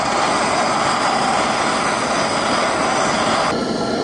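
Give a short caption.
Welding arc crackling steadily as a weld is laid on a broken steel gear-actuator shaft.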